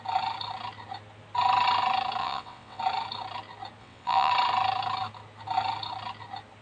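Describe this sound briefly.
Recorded snoring from a battery-powered bulldog toy game, looping evenly through its small speaker.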